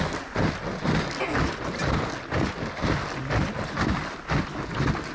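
A hanging churn bag swung back and forth on a wooden tripod, the liquid inside slapping and sloshing with each stroke in a steady rhythm of about two a second: yogurt being churned to separate butter from buttermilk.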